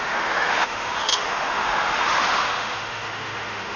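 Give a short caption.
Diesel engine of a wheeled excavator humming steadily at idle.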